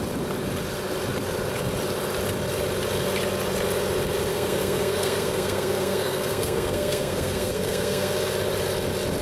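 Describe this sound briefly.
John Deere 8420 tractor's six-cylinder diesel engine running steadily under load while pulling a mounted plough through the soil, a constant drone.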